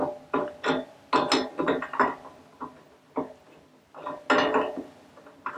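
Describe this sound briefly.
Brass spud and radiator valve union knocking and clinking against each other as they are lined up and the union nut is started on its threads: a string of light, irregular metallic clicks.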